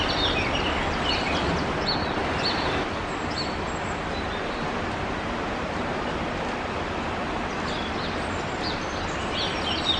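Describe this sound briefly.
Blackcap giving bursts of short, high chirps and ticks in three bouts, over a steady rushing background noise.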